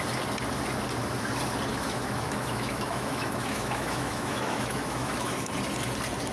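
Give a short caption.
Water running into a bowl of cucumbers: a steady rush of water, with a few short louder sounds.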